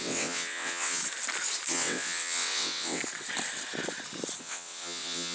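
Soft, irregular footsteps of Haflinger horses and people walking over grass and a gravel drive, with light rustling.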